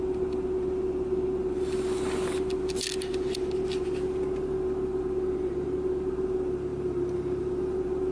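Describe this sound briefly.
Renault Clio 3 petrol-or-diesel engine idling steadily while still cold after a −9 °C cold start, heard from inside the cabin as an even hum.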